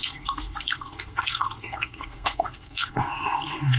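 Close-miked chewing and biting of a burrito: wet mouth clicks and smacks throughout. Near the end there is a short low hum.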